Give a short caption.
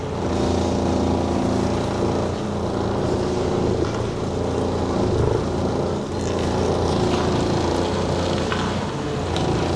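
Lorry's diesel engine running steadily at low revs, heard from inside the cab, while the truck creeps forward through a tight manoeuvre.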